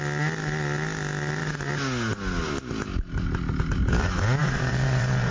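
Two-stroke chainsaw cutting into the base of a standing tree trunk at full throttle. The engine pitch sags about two seconds in as the chain bites into the wood, stays low and uneven for a couple of seconds, then climbs back to a steady high pitch.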